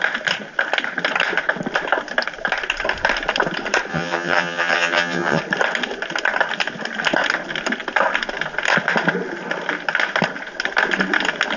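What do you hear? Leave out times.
Dense, irregular clicking and crackling picked up by an underwater camera.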